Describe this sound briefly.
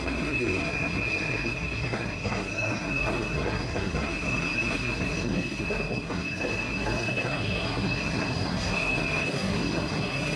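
CSX mixed freight train's cars rolling past close by, their steel wheels squealing steadily against the rails as the train takes a curve, over the heavy rumble of the trucks.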